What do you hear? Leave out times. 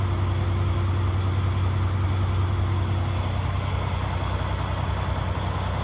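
DAF XF105's Paccar MX 460 hp diesel engine idling steadily, a low even hum heard from inside the cab.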